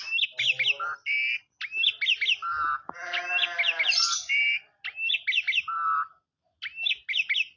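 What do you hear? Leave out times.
Pied starling (jalak suren) singing.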